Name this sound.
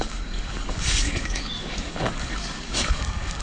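tree climbing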